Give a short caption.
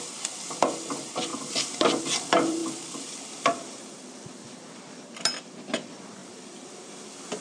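A wooden spatula stirring and scraping diced onion, garlic and carrot with flour in a sizzling frying pan, toasting the flour for a cream sauce.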